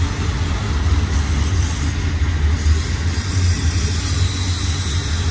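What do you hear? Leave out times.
Union Pacific freight train rolling past close by, its autorack and double-stack container cars making a steady rumble on the rails.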